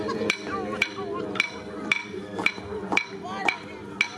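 A steady beat of sharp percussive strikes, about two a second, each with a short ringing tail, under a voice singing or chanting.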